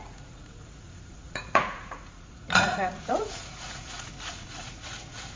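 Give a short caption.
Garlic, shallots, lemongrass, lime leaves and dried chillies sizzling in a stainless steel pan, with a silicone spatula scraping and the pan knocking as it is tossed. A few sharp metal clatters stand out.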